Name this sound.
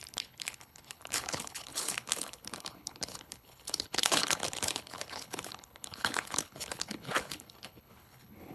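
foil wrapper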